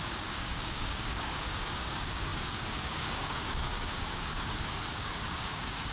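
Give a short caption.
Heavy downpour: a steady hiss of rain falling on roofs and ground.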